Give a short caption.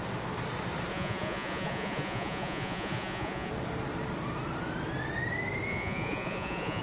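Loud, steady din of running marine diesel generators as another STX-built MAN diesel generator set is started.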